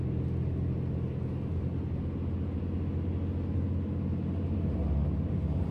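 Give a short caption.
Steady low rumble of a bus's engine and tyres heard from inside the passenger cabin while driving through a road tunnel.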